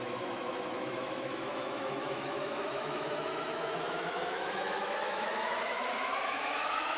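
A steady rushing drone with a pitch that climbs slowly and then faster, building up, and stops sharply at the end.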